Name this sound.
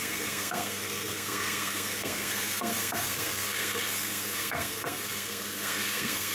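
frying pan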